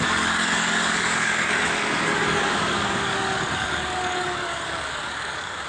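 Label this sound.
tractor engine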